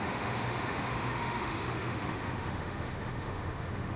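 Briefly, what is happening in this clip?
Volvo FM 330 truck's six-cylinder diesel engine idling steadily.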